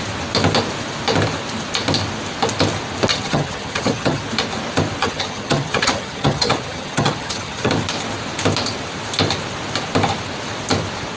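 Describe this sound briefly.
Heavy rain falling steadily.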